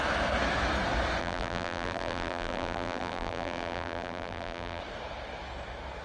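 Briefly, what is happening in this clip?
Class 37 diesel locomotives, English Electric V12 engines, hauling a test train away into the distance.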